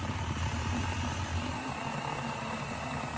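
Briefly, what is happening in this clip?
DeWalt 12-inch 20V MAX brushless cordless chainsaw (DCCS620B), running on a small 2 Ah battery, with its chain cutting through a 4x4 timber.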